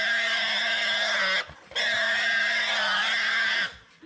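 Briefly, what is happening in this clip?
A large, fat domestic pig screaming in long, loud squeals, one after another with short breaks for breath, in distress at being restrained and forced back onto a truck.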